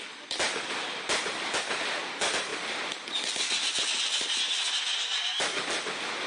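Fireworks going off: a rapid string of sharp bangs and crackling, with a steady hiss from about three seconds in, lasting a couple of seconds.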